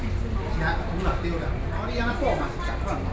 Su'ao Township, Yilan County - walking in the Market
Vegetable market next to the port, Zoom H4n+ Soundman OKM II